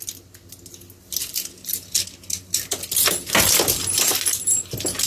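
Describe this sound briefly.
Stacked steel handcuffs on both wrists clinking and jangling as a shim is worked into one cuff to open it, with scattered small metallic clicks.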